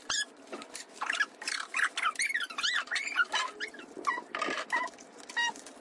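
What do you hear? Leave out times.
Loose coins clicking and clinking on a tabletop as they are sorted and stacked by hand, with high, bending chirps throughout.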